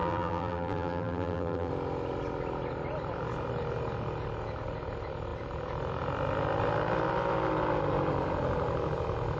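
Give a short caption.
Paramotor engine and propeller droning overhead.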